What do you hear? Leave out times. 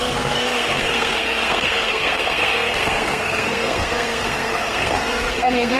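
Electric hand mixer running steadily at one speed, its beaters creaming butter and sugar in a glass bowl, with scattered light clicks and knocks.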